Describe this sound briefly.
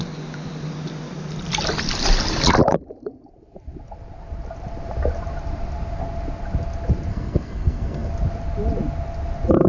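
Pool water sloshing around an action camera at the surface.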